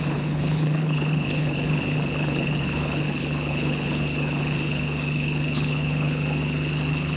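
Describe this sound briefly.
A bus's engine cooling fan running loud and steady, a constant low drone with a thin high whine over it, on a bus in limp mode.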